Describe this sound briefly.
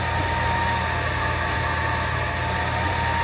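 Atomstack A10 Pro laser engraver running an engraving job.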